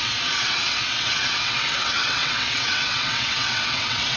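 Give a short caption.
SURKER KS-9390 rotary electric shaver running as it is moved over the cheek and upper lip, its rotating heads cutting short stubble with a steady whir.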